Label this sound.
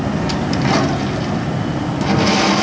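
excavator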